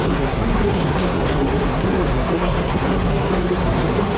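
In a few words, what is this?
water mill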